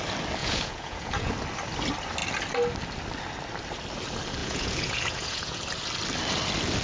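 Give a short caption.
Water poured from a metal lota into an aluminium pot of country-chicken curry, added so the chicken pieces cook.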